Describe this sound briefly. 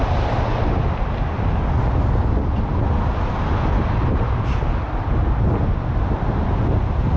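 Wind buffeting the microphone of a camera on a moving car, with tyre and traffic noise beneath it.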